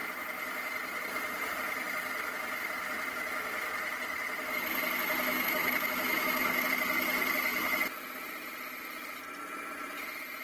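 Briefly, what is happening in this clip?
Sieg X2.7L benchtop milling machine's spindle running with a steady motor whine while cutting a hole in a medium tensile steel block.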